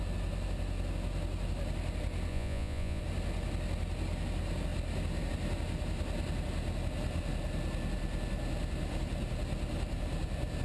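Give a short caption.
Piper PA-18 Super Cub floatplane's piston engine and propeller, heard from inside the cockpit, running steadily.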